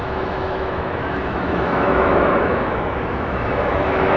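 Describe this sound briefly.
Boeing 737-800's two CFM56-7B turbofan engines at takeoff thrust during the takeoff roll and climb-out.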